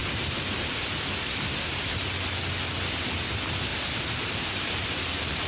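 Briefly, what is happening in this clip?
Steady light rain: an even hiss of falling drops.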